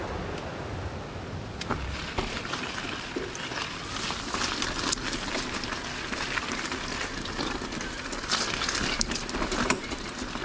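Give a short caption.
E-mountain bike riding over a rough, rocky track: a continuous rumble and rattle of tyres and frame with many small knocks.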